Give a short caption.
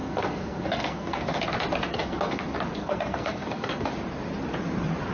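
Typing on a laptop keyboard: a run of irregular key clicks.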